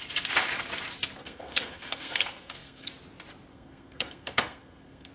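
A large sheet of paper rustling and sliding on a board as it is shifted, with a long metal ruler knocking and scraping as it is set down along the edge. There are two sharp knocks a little after four seconds in.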